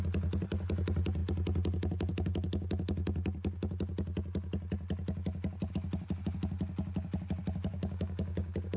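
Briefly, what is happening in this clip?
Suzuki Raider R150 Fi's single-cylinder four-stroke engine idling steadily through an AUN aftermarket exhaust pipe, a quick even train of exhaust pulses with no revving.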